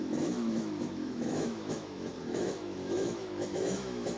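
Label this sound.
motorcycle engine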